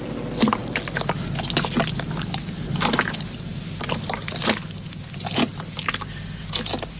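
Wet mud squelching and sloshing in many short, irregular splats, as wheels churn through deep mud.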